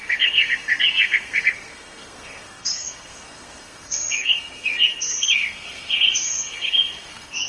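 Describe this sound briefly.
Northern mockingbird singing: a long run of varied phrases, each made of the same note repeated several times in quick succession before switching to a new one.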